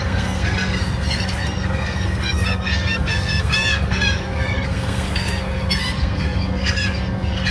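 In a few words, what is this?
gull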